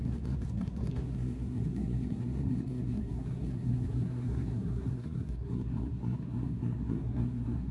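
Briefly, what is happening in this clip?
Off-road 4x4 vehicle engine running steadily with a low, even drone.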